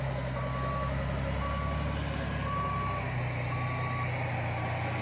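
LGMG MT60 mining dump truck's reversing alarm beeping about once a second, a steady single-pitched beep, over the low steady running of its diesel engine: the truck is backing up.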